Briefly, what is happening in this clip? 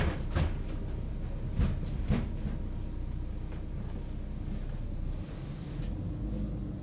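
MAN NL 283 Lion's City city bus on the move, its six-cylinder diesel running steadily with a deep rumble.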